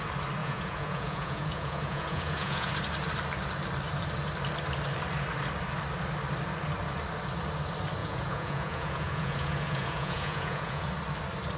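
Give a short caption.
Marinated fish steaks frying in hot oil in a pan: a steady sizzle with small crackles and pops.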